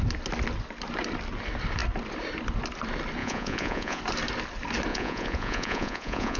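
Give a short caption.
Mountain bike ridden over a dirt trail on a climb: tyres crunching on the ground while the chain and frame keep up a steady clicking rattle.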